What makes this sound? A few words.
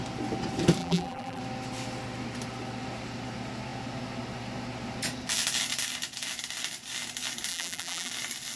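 welder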